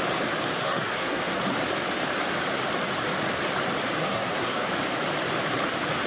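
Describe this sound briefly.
Small rocky stream spilling over boulders in a low cascade into a pool: a steady, even splashing of running water with no breaks.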